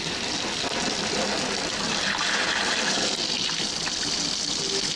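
Water running from a garden hose, a steady gush that grows louder for about a second near the middle.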